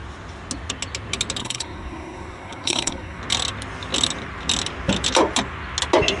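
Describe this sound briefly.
Ratchet wrench clicking in quick runs as a battery terminal bolt is tightened, with a few sharper metal clacks of the wrenches on the terminal.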